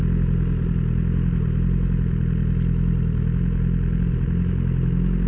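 Sport motorcycle engine idling steadily at an even, unchanging pitch.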